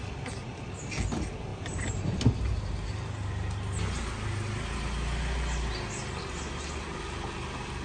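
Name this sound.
car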